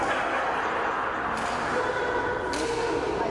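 Badminton rackets striking a shuttlecock in a rally: two sharp hits about a second apart, the second about two and a half seconds in, echoing in a large hall.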